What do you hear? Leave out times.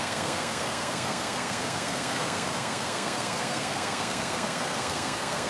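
River water flowing over rocks and through small rapids: a steady, even rush of water.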